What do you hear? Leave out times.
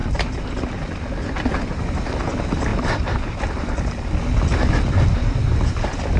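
Mountain bike rolling down a dirt trail, with wind buffeting the microphone and scattered clicks and rattles from the bike over the terrain.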